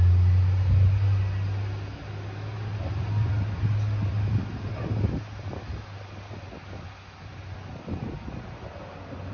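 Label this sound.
rumble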